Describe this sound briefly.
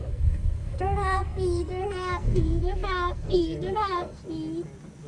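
A child's voice sings a string of short, held notes, without words.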